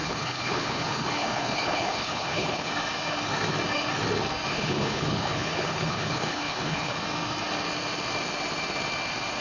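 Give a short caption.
Moulinex electric hand mixer running steadily, its beaters whipping eggs and icing sugar until pale and fluffy.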